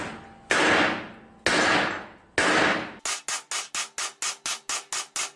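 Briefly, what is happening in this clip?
Hammer blows on steel MIG-welded T-joint test coupons, breaking the fillet welds in a destructive strength test. Four single sharp strikes come first.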